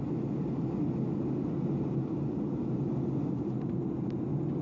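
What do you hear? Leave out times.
Steady cabin noise of an airliner climbing after takeoff: engine and rushing-air noise heard from inside the cabin, low and unbroken.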